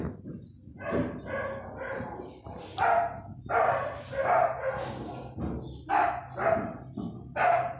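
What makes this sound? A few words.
dog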